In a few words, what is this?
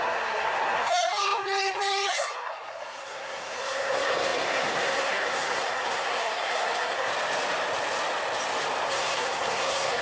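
freight train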